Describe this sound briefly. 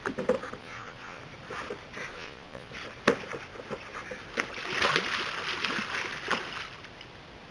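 North American river otters wrestling on a wooden plank boardwalk: scattered knocks and scuffs of their bodies and claws on the boards.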